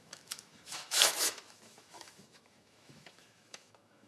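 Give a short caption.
A small slip of paper being handled and unfolded: soft rustles and clicks.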